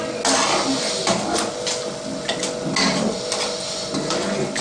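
A metal ladle scraping and knocking against a metal pan while stirring thick tomato spaghetti sauce: irregular scrapes and clinks, the sharpest about three seconds in. A steady low hum runs underneath.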